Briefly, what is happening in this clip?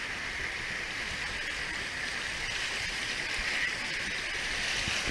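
Creek water rushing over shallow rocky rapids close to the microphone.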